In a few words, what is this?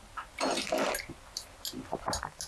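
tool handling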